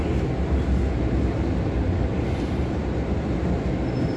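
Metro-Cammell electric multiple-unit train (MTR M-Train) heard from inside the car, a steady low running noise of wheels and motors as it pulls into a station platform.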